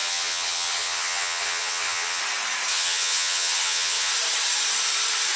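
Angle grinder grinding metal, a steady grinding noise that gets louder about two and a half seconds in. Near the end it gives way abruptly to a low rumble.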